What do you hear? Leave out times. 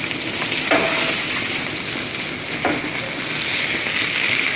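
Meat frying on a stovetop griddle: a steady sizzle.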